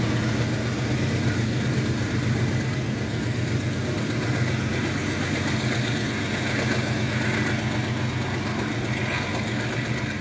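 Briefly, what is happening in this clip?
Freight train hauled by two GE U20C diesel locomotives passing at a distance: a steady low engine drone with the rumble of the wagons rolling, fading slowly.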